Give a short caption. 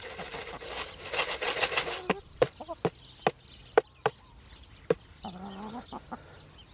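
Hens pecking at a hand-held plastic feed jar: rapid, irregular sharp taps of beaks on the plastic, with hens clucking over it in three longer stretches.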